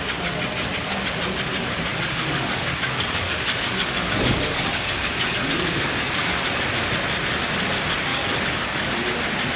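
S-gauge model trains running around the layout: a steady rumble and whir of wheels and motors on the track, with a fast, even clicking.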